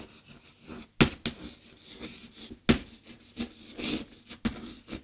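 Chalk writing on a chalkboard: short, irregular scratchy strokes, with a few sharp taps as the chalk meets the board.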